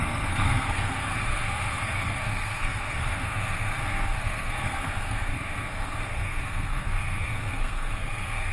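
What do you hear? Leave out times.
Steady wind rush over a helmet-mounted GoPro during a fast downhill bicycle ride.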